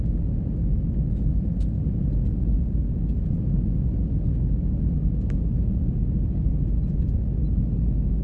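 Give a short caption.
Cabin noise inside an Airbus A320-family airliner on final approach: a steady, loud rumble.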